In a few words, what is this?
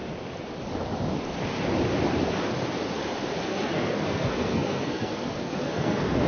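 ocean surf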